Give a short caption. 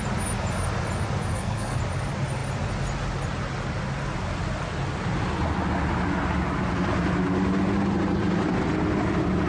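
Road traffic passing: a semi-truck with a trailer goes by.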